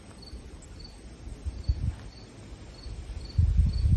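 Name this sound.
cricket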